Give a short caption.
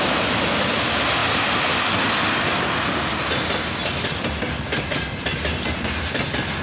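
Freight train of tank cars and open wagons rolling past behind an electric locomotive.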